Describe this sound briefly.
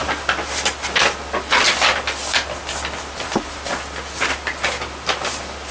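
Sheet of paper being handled and folded by hand.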